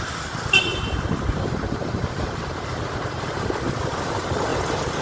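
Steady low rumble of wind on the microphone with street traffic, and one brief high-pitched squeak about a second in.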